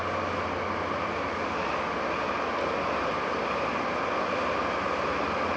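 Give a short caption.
A DD51 diesel-hydraulic locomotive with its two V12 diesel engines working as it pulls a train of coaches away.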